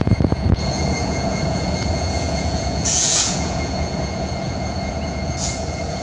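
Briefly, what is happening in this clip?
Union Pacific diesel locomotive rolling past, its engine rumbling steadily under a steady high squeal of wheels on rail.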